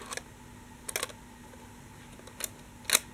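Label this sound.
toy tram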